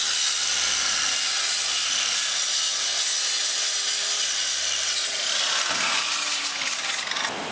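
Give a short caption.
Tools working wood.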